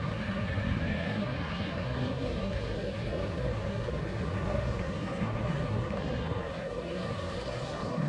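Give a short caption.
5-inch FPV racing quadcopter's motors and tri-blade propellers whining.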